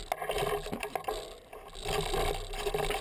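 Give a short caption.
Mountain bike ridden over rough limestone rock: the tyres scrape and crunch, and the bike and its handlebar-mounted camera rattle and knock with every bump.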